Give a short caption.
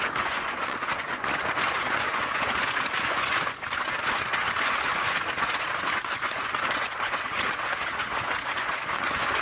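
Steady rush of wind and road noise on the microphone of a motor scooter riding at speed, with no clear engine note.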